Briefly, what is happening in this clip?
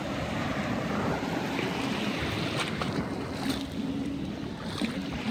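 Shallow surf washing over sand at the water's edge, a steady rush of water with wind buffeting the microphone.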